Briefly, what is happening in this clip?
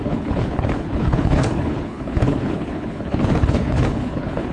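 Fireworks display going off in a dense, continuous barrage: a heavy rumble of booms with many sharp cracks on top.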